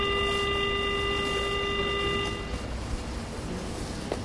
Above the Kingsway Telephone Exchange - London, (Above the Kingsway Telephone Exchange)
20 July 2009, 21:43